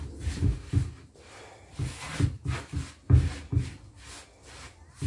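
Plastic-gloved hands rubbing semolina and flour between the palms in a large bowl to work the oil into the grains, giving a soft, gritty rubbing in a string of short, irregular strokes.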